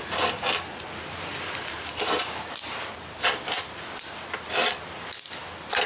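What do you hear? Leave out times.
Sharp metal clinks of a wrench and steel head bolts as the cylinder head bolts of a Ford Model T engine are loosened and lifted out.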